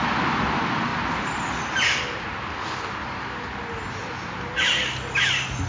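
A crow cawing four times: once about one and a half seconds in, then three calls close together near the end, over a faint steady rush of stream water.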